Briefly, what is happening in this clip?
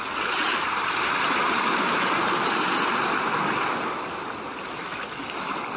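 Coloured pencil shading on drawing paper.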